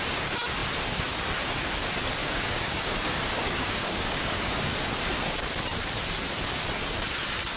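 Loud, steady harsh static noise with no tune or beat, its hiss strongest in the high range: a raw-data glitch track, computer data played back as sound.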